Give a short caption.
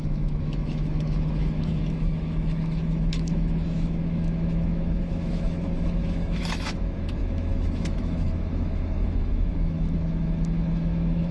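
Car engine droning with tyre and road rumble, heard from inside the cabin while driving on a highway; the engine tone climbs slowly in pitch as the car gathers speed.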